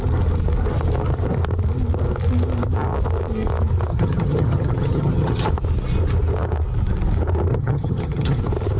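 Wind and rain on an action camera's microphone in a downpour: a steady low rumble of wind buffeting, with scattered patter of raindrops.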